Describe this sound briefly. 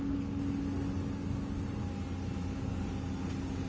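Scale RC hydraulic excavator working.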